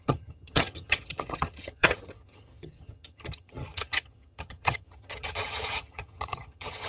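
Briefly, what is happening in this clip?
Hands working plastic parts and small hardware: an orange plastic bucket lid and a cyclone separator being fitted with bolts and nuts, giving scraping, clicking and light knocking.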